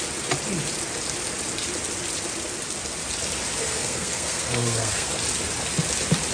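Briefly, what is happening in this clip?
Steady rain falling.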